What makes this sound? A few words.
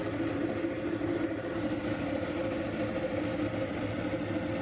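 spray gun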